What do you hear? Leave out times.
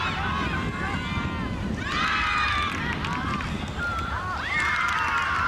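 Players' voices calling out across an open field, several overlapping in three bunches, over a low wind rumble on the microphone.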